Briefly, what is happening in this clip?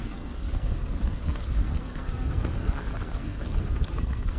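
Yeti SB150 mountain bike rolling along a dry dirt singletrack: tyres crunching over dirt and small rocks with scattered clicks and knocks from the bike.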